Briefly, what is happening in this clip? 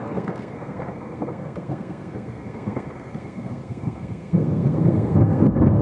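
Thunder in a thunderstorm.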